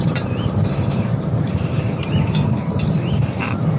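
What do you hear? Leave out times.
Small bata fish being scaled and cut against a boti's curved iron blade: faint scraping with scattered light clicks as scales and pieces come off.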